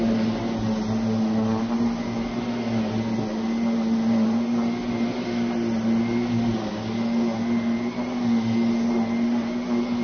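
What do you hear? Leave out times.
A motor-driven machine, like a vacuum, running steadily with a constant pitch.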